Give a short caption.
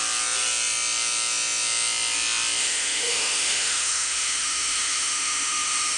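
Corded electric dog-grooming clipper with a #30 blade running steadily as it shaves the hair off a dog's paw pads.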